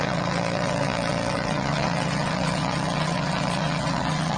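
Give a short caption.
Small engine running steadily under load, driving a floating fish-feed pellet extruder as it turns out pellets, with an even low hum.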